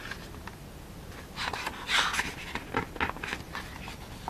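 Thick glossy pages of a K-pop album photobook turned by hand: a paper rustle about one and a half seconds in, then two sharp clicks a moment apart, the second the loudest, as the stiff pages flip over.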